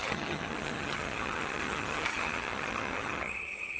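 Ice hockey play: rink noise of skating and sticks, with a few sharp clacks and a low thump near the start. About three and a half seconds in, a referee's whistle blows one long, steady, high note to stop play.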